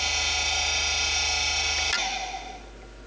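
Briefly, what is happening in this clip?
Hitachi DK225A-14 2.5-inch two-platter hard drive (4464 rpm) running with a steady high whine.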